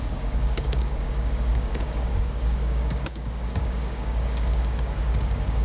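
Computer keyboard keys clicking irregularly as a word is typed, over a steady low rumble.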